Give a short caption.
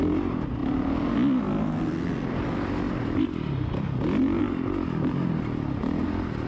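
Honda CRF450R's single-cylinder four-stroke engine being ridden hard on a motocross track, recorded on board: the revs climb and drop over and over as the rider works the throttle through the gears, with clatter from the bike over the rough dirt.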